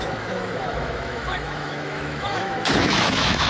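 Towed howitzer firing a blank round in a gun salute: a sudden loud boom about two and a half seconds in that rings on for about a second, over a steady outdoor background.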